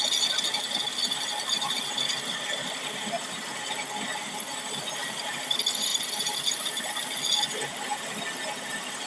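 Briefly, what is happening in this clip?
Drill press running, its twist bit grinding through the friction lining of a semi-truck clutch disc, with a high squeal that rises and fades several times as the bit cuts.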